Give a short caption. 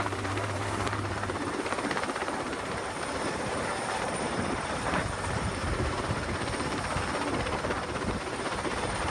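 Sikorsky S-58ET cargo helicopter, a turbine conversion of the S-58, hovering close overhead with a load slung on a long line: a steady, loud rotor and engine noise.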